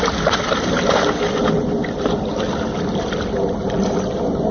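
Water sloshing and splashing as two Norwegian Elkhounds wade and paddle through a pond, with a sharper splash about half a second in, over a steady low rumble.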